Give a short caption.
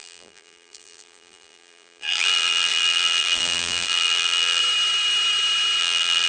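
A few light metal clicks from a chuck key on a drill chuck.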